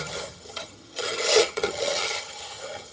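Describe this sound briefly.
Hands handling a Jonsbo N1 aluminium NAS case, rubbing and scraping over its metal shell, with scattered light knocks and clicks.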